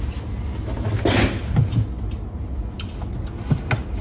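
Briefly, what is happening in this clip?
Small objects handled on a workbench: a few knocks and clicks.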